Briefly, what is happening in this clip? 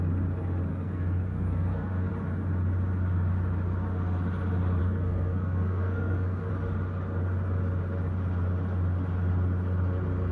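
Helicopter hovering close by: its engine and rotors make a steady low rumble, heard through the glass of a high-rise window.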